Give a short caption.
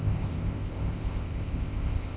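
A Moderus Beta MF15 AC tram running along the track, with a steady low rumble of wheels and running gear.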